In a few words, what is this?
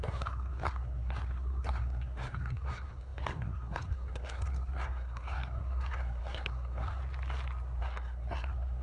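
footsteps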